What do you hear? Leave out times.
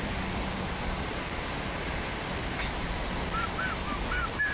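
Steady low outdoor background noise.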